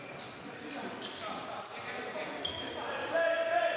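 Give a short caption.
Futsal match play in a reverberant sports hall: ball kicks and bounces on the wooden floor, short high squeaks of players' shoes, and players' shouts.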